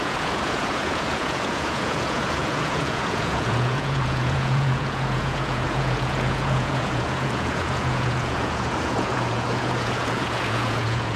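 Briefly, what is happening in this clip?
Creek water rushing over rocks in small rapids: a steady rush that grows louder as the camera nears the water.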